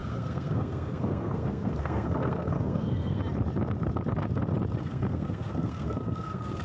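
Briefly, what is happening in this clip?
Motorcycle engine running steadily while riding on a dirt road, with wind buffeting the microphone.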